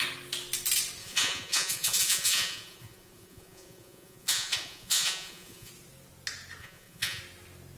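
Hand screwdriver clicking in quick, irregular runs as it turns bolts into an aluminium engine ladder frame: a dense burst of clicks, a pause, then a few more clicks.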